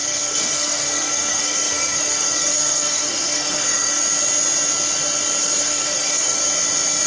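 Apricot XEN-S desktop computer running as it boots: a steady whir of its fan and drive, with several faint high constant tones over it.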